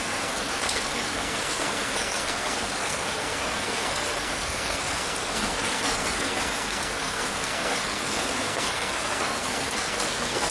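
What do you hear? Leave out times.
Light rain falling steadily, a dense even hiss of drops with the odd single louder drop standing out.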